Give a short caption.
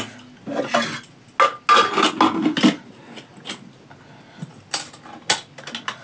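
A stainless steel ladle and steel dishes clinking and knocking irregularly as soup is served onto a steel plate of rice.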